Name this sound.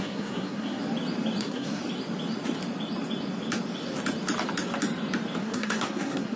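background noise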